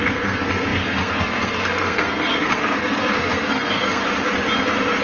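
Lionel model trains running on the layout's track: a steady rumble and rattle of wheels and motors. No train whistle stands out.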